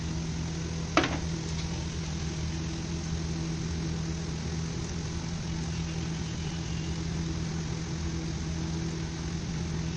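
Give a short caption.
Doughnuts deep-frying in a commercial fryer: hot oil sizzling under a steady low machine hum.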